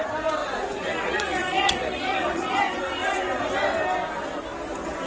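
Chatter of several people talking over one another in a busy market, with a couple of brief sharp clicks between one and two seconds in.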